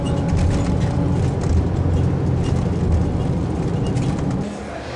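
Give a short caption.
Cabin noise inside a moving bus.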